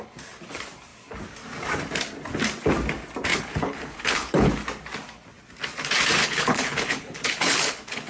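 Cardboard boot box being opened by hand: flaps and lid handled and paper wrapping rustling and crinkling as a boot is unwrapped, with a thump about four and a half seconds in.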